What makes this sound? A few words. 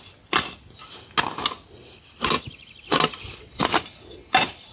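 hoe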